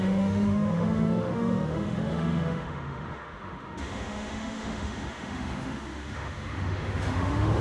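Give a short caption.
Performance cars accelerating hard with loud exhausts, the engine note climbing in pitch through the gears in several separate pulls, with abrupt changes between short edited clips.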